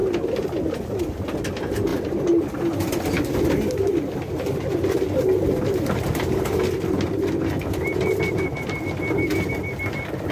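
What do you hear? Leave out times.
A loft full of Pakistani high flyer pigeons cooing, many overlapping coos running on without a break, heard in a small enclosed room, with scattered small clicks throughout.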